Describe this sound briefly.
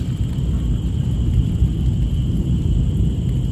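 Heavy rain falling steadily, heard mostly as a low, even rumbling wash, with a faint constant high-pitched whine above it.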